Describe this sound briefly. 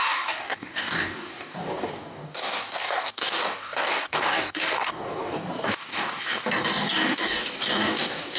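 Dishes and cutlery clinking and clattering in quick irregular knocks as a dishwasher's wire racks are unloaded.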